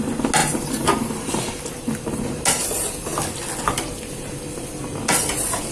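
A spatula stirring and turning cooked rice in a black kadai, a soft rustle broken by scattered knocks and scrapes of the spatula against the pan. The sharpest knocks come about half a second in, near two and a half seconds in and about five seconds in.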